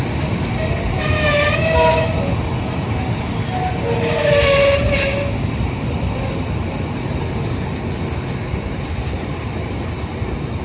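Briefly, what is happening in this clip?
Freight train of covered hopper wagons rolling past, its wheels rumbling steadily on the rails.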